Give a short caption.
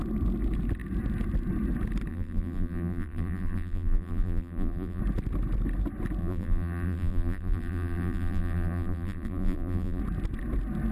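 Wind rushing over an action camera's microphone, mixed with the continuous rattling and knocking of a mountain bike riding fast down a dirt singletrack.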